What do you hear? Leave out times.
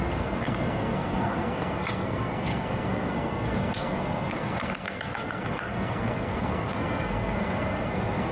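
Steady hum of road traffic.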